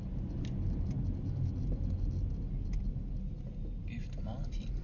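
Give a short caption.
Steady low rumble of road and engine noise heard inside a moving car's cabin, with a few faint clicks.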